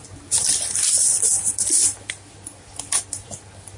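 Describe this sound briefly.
Hands handling a laptop LCD panel and its taped video cable connector: light rustling and crinkling.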